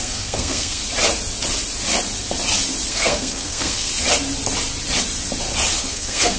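Onion-garlic spice masala sizzling in hot oil in a clay pot while a wooden spatula stirs and scrapes it, in regular strokes about once a second over a steady sizzle: the spices being sautéed in oil on a low flame.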